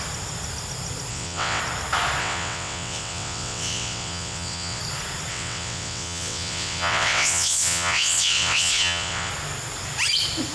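High, sweeping chirping calls in a cluster of several, starting about six and a half seconds in and lasting about two seconds, with a shorter group near the end, over a steady low background hum.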